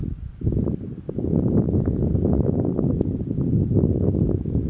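Low rumbling wind noise on the microphone, with rustling through moorland grass and heather. It grows louder about half a second in.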